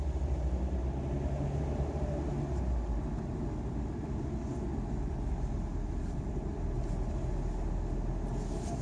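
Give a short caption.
Steady rumble of a car's engine and tyres heard from inside the cabin while driving slowly.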